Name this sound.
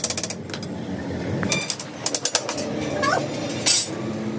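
metal tubes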